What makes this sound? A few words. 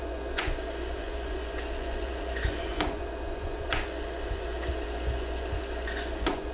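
laser welder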